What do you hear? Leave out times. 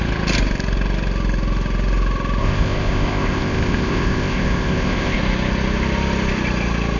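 Go-kart engine running hard, its pitch rising and falling repeatedly as the throttle opens and closes, over a heavy low rumble heard from on board the kart.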